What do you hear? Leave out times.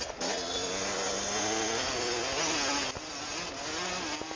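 Suzuki RM125's single-cylinder two-stroke engine being ridden hard.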